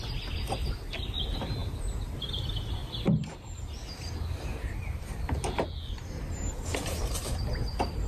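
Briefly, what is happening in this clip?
Small birds chirping over a steady low rumble.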